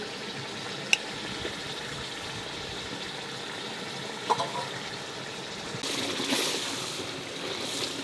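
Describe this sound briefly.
Chicken stew sizzling in an aluminium pot over a wood fire.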